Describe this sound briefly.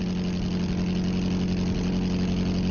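Half-scale replica ENV Type F water-cooled V8 aero engine running steadily on a test stand, driving its propeller.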